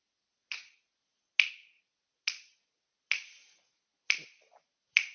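Sharp, evenly spaced clicks, a little faster than one a second, seven in all, each dying away quickly.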